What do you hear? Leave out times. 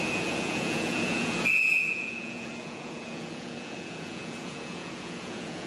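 Steady rumbling ride noise of a moving vehicle.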